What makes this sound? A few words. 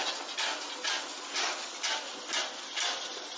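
boring rig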